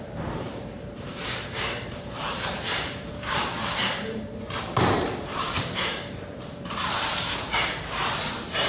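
Barefoot steps and body movement on foam floor mats: repeated brushing swishes and soft thumps, with a sharper thud about five seconds in.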